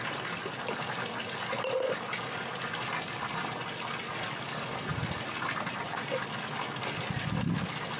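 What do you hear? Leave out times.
Steady water-like rushing in the background, with a few scattered knocks and clicks from PVC pipe fittings being handled and glued together.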